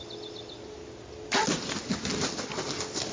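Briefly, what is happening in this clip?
A sharp crack of a bow shot striking a strutting wild turkey tom.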